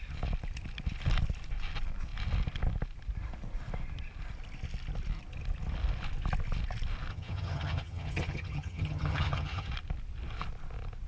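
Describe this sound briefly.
Wind rumbling on the microphone over water lapping at a kayak, with scattered sharp knocks and splashes as a hooked striped bass is brought alongside and lifted aboard.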